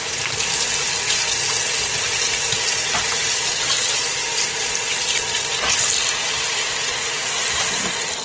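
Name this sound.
faucet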